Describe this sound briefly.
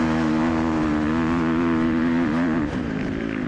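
2023 Husqvarna FC450's single-cylinder four-stroke engine revving up and down over and over as the dirt bike is ridden hard around a motocross track, heard from a helmet-mounted camera.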